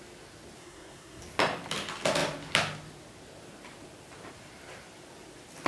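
Sharp wooden knocks and clacks: four in quick succession about one and a half seconds in, with a short low ring after them, then one more loud knock near the end. These come from the cats bumping the wooden frame of a cat hammock as they shift about.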